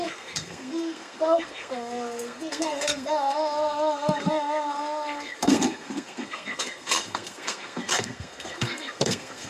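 Chickens clucking, with a long wavering call about three and a half seconds in, then several sharp clinks of a metal spoon against glass plates and dishes, the loudest about five and a half seconds in.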